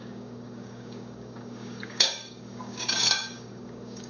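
A metal spoon clinking against a glass mixing bowl about two seconds in, then a longer scraping clatter about a second later as the spoon is set down in the bowl.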